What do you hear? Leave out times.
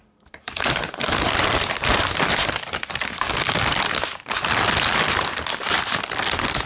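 Thin clear plastic sheet crinkling and rustling as it is handled over the meat, in two long stretches.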